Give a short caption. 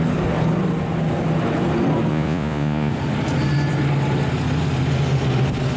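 Four piston-engined propeller fighter planes flying over in formation: a steady, loud engine drone, the several engines giving overlapping low tones that drift slightly in pitch.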